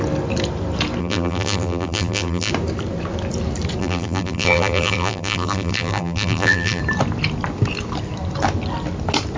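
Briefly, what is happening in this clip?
Close-miked chewing and biting on fried adobo chicken feet, with lip smacks and many short, sharp clicks scattered throughout.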